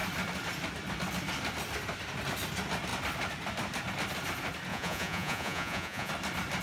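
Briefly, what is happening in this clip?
Passenger train passing behind a PHA-20 diesel-electric locomotive.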